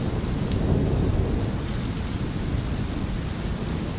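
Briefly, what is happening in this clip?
Thunderstorm with steady rain.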